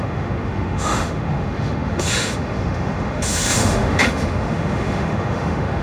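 A man breathing hard during push-ups, with four short, hissy exhalations about a second apart. About four seconds in there is one sharp click as he comes up from the floor.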